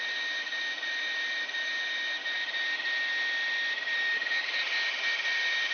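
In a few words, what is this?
hard drive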